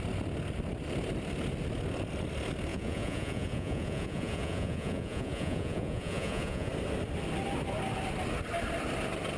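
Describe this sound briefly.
Sodi rental kart's four-stroke engine running under racing load, heard close up from an onboard camera, its pitch rising and falling through the corners, over steady wind and track noise.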